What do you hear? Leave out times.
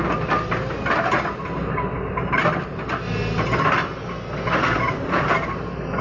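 JCB 220 LC excavator's hydraulic breaker hammering on rock, a continuous pounding with the machine's engine running underneath. It swells louder a few times.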